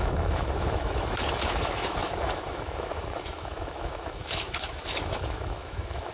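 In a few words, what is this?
bicycle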